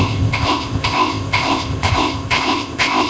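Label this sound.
ceiling fan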